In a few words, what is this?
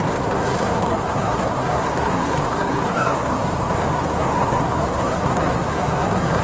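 engine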